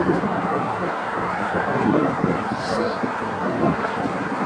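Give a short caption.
Steady outdoor background noise with indistinct voices of people talking.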